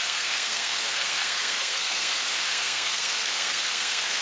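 Steady, even hiss of a robotic lance's high-pressure blasting jet playing on the steel surface of a wind-turbine tower section.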